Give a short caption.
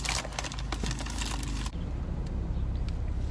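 A car running, heard from inside the cabin as a steady low rumble.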